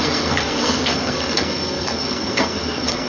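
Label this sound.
ticking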